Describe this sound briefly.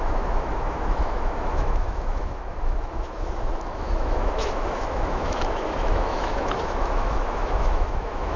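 Wind rumbling on the camera's microphone outdoors: a steady noisy rumble, heaviest in the low end, with a few faint clicks.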